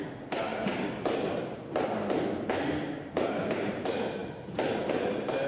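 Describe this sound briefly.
Dance shoes stepping on a wooden floor: several people doing salsa basic steps in a steady, repeating rhythm of taps and light thuds.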